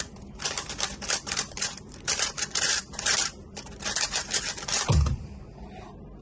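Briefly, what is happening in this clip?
Rapid, dense clicking of a Moretry Tianma X3 triple-magnetic 3x3 speedcube being turned in a fast solve.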